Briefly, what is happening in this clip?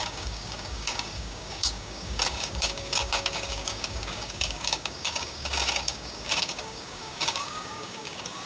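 A thin clear plastic bottle being cut into a spiral strip and handled: irregular sharp snips, clicks and crinkles of the plastic.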